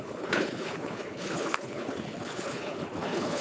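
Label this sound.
ferry engine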